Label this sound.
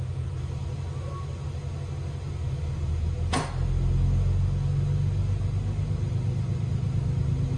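diesel train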